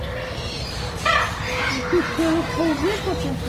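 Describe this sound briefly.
A series of short hooting calls, each rising and falling in pitch.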